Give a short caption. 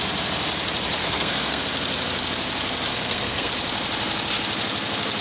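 Tajima multi-head embroidery machine stitching, its rows of needle heads making a fast, steady mechanical clatter with a high hiss over it.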